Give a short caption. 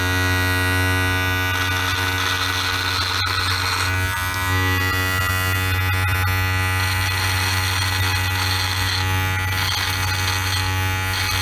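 MANSCAPED Lawn Mower 3.0 cordless body trimmer buzzing steadily as it is run through beard stubble, with an uneven crackling as the blade cuts the hairs.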